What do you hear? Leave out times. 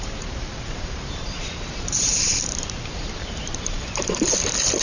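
Shimano Stella spinning reel cranked in several short bursts, a hiss of gears and braided line running through the guides.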